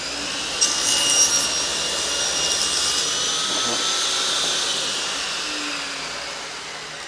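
Craftsman table saw switched on and running up to speed with a whine. About half a second in it cuts across the end of a hardwood cutting-board glue-up, the loudest part. It then runs on as its sound slowly dies away toward the end.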